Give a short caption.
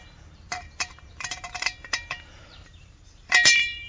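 Open-end spanner clinking against the valve nut on a metal pressure tank as it is fitted and turned to loosen the nut: a string of irregular, sharp metallic clinks, each with a short ring.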